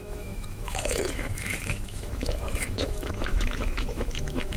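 Close-miked eating of peeled mandarin oranges: a loud juicy squelch about a second in, then wet chewing with small mouth clicks and smacks.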